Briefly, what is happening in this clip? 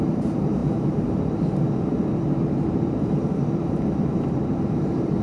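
Steady cabin drone inside an Airbus A319 on the ground: a constant low hum tone over an even rumble, holding level throughout.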